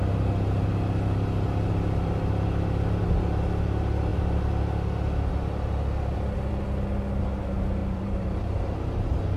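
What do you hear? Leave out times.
Motorcycle engine and exhaust, an Akrapovic header with the stock muffler, running steadily under way and recorded from on board.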